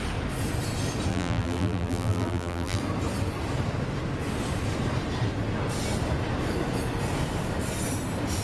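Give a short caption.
Intermodal freight train's cars, double-stack container well cars and trailers on flatcars, rolling steadily past close by: a loud, steady rumble of steel wheels on rail with repeated clicks and clatter as the wheels cross rail joints.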